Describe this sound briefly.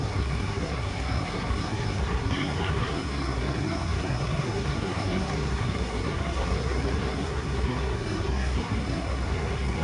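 Steady flight-deck noise of an ATR 72-600 turboprop airliner on final approach: the twin turboprop engines and propellers running as a loud low rumble with several steady whining tones above it.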